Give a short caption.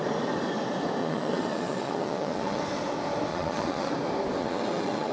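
Freightliner Class 70 diesel locomotive passing through.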